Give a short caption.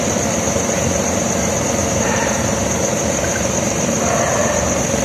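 Steady high-pitched trilling of night insects over a low background hum.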